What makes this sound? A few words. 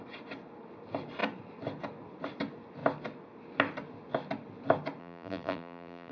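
knife chopping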